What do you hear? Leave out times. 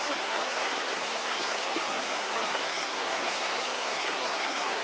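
A small rocky river running over stones: a steady rush of water.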